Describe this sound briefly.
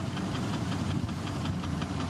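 Motor grader's diesel engine running steadily under load while its blade pushes and spreads gravel.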